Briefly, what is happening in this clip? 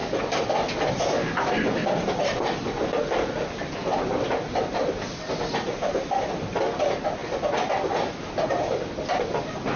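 Wooden chess pieces being set down and a chess clock being pressed during a blitz game: many short, sharp clicks and knocks, several close together, over a steady low murmur of a busy playing hall.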